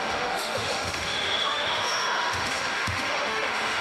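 A basketball bouncing several times on a hardwood gym floor, with voices in the background.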